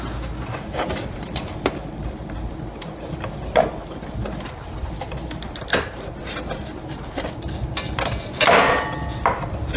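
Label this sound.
recoil starter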